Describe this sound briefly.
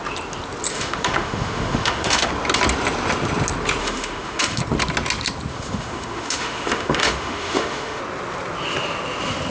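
A bunch of keys jangling and a key working in the lock of a wooden door, with scattered sharp clicks and knocks.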